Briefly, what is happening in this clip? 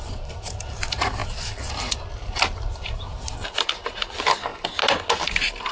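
Plastic wiring-harness connectors clicking and rattling as they are handled and pulled out through the access hole in the car body.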